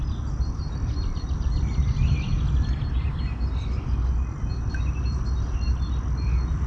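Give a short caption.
Outdoor ambience: a steady low rumble under high insect-like chirping, with rows of short repeated chirps and a thin steady high note.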